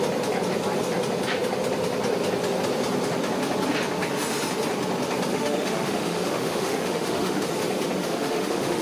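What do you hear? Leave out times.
Sweet vadas deep-frying in a large kadai of hot oil: a steady, dense crackling sizzle.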